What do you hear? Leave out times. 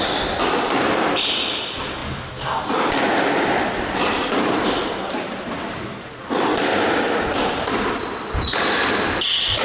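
Squash rally.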